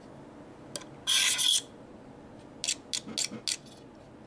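Razor-knife blade scraping across the green enamel-coated steel case of a DI box. One loud, bright scrape comes about a second in, then a quick run of short scratches near the end.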